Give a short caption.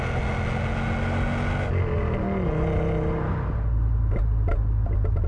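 Audi Cabriolet 2.3E's inline five-cylinder engine heard right at its twin tailpipes, pulling hard.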